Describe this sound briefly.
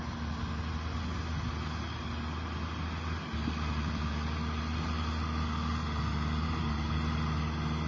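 Kubota M6040SU tractor's diesel engine running steadily under load while its rotavator churns wet paddy mud.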